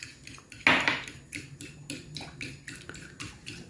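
A metal fork stirring a liquid egg-and-milk batter in a ceramic plate, with light repeated clinks and scrapes against the plate. The strongest clink comes about a second in.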